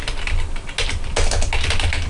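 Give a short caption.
Typing on a computer keyboard.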